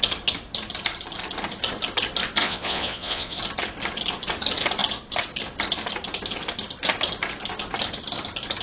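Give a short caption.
Steel balls clattering down an inclined wooden pegboard, striking rows of metal screws in a dense, rapid rattle of clicks.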